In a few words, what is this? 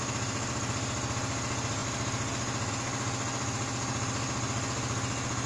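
machine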